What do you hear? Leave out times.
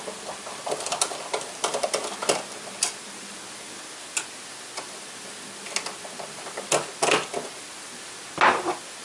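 Small scattered clicks and ticks of a precision screwdriver working the tiny screws out of a 2.5-inch hard drive's circuit board.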